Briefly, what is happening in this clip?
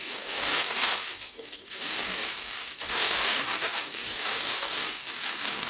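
Aluminium foil crinkling and rustling as it is peeled back and bunched up in the hands, with a few brief pauses.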